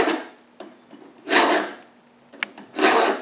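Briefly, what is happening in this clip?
Hand filing of a chainsaw chain with a two-in-one file guide.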